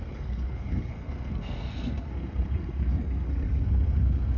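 Safari vehicle's engine running slowly in low gear, a steady low rumble, with a short hiss about two seconds in.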